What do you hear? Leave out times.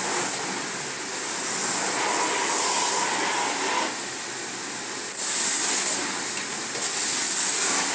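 Carpet-extraction wand hissing steadily as it sucks water out of the carpet.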